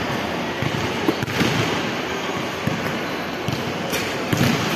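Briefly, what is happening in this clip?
A basketball bouncing on a hard tiled floor in a large hall, about a dozen thumps at irregular intervals over steady background noise.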